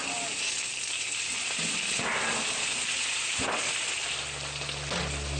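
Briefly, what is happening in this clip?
Steady rain hissing.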